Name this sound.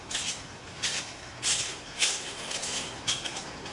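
footsteps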